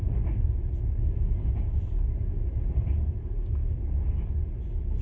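Steady low rumble of a train running along the track, heard from inside the passenger carriage, with a few faint ticks.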